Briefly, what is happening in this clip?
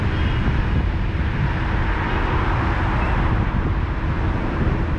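Car driving in city traffic.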